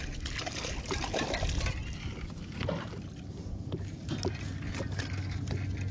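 A hooked crappie being reeled up to the boat and lifted from the water: light splashing and handling noise, with one sharp click about two and a half seconds in and a low steady hum over the last couple of seconds.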